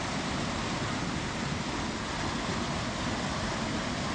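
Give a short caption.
Fast-flowing river water rushing over rocks in a small cascade: a steady, even rush with no breaks.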